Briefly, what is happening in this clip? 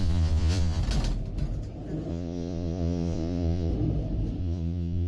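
Loud, uneven low rumble from a ski gondola terminal's machinery as cabins move through the station.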